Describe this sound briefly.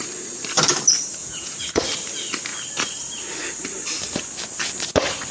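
Scattered knocks and dull thuds of a basketball being handled and bounced on bare dirt, over a steady high insect drone.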